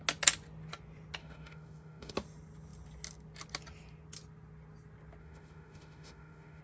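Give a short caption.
Scattered sharp plastic clicks and taps from a Logitech K380 keyboard being handled, its battery compartment worked and the keyboard turned over.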